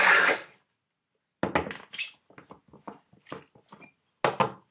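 Small personal cup blender running, then switching off in the first second. After a short silence come sharp plastic clicks and knocks as the cup is lifted off the motor base and the blade lid is twisted off.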